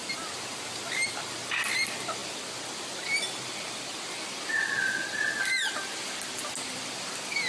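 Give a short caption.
Birds chirping and squeaking.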